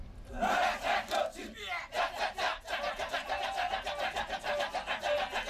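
Kecak chorus of about seventy men chanting the rapid, interlocking 'cak-cak-cak' rhythm, about five pulses a second, with a sustained sung tone over it; the chant sets in about half a second in.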